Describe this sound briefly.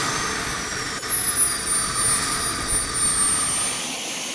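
Model jet's miniature gas-turbine engine heard through an onboard camera: a high whine that rises and falls with the throttle over heavy rushing wind.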